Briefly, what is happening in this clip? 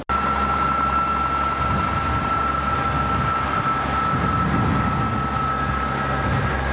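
Class 158 diesel multiple unit passing slowly, its diesel engine running with a low drone and a steady high whine that sinks slowly in pitch.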